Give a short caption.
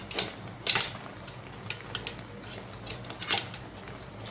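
Wooden spatula scraping and knocking against a metal pan while stirring grated coconut and cashews into hot sugar syrup.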